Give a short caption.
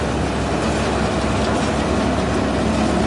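Sugarcane combine harvester cutting standing cane, its engine and cutting gear running steadily under load.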